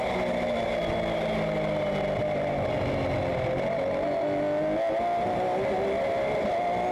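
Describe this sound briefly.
Race car engine of a 2005 Porsche 997 GT3 Cup, a naturally aspirated flat-six, heard from inside the cockpit at racing speed.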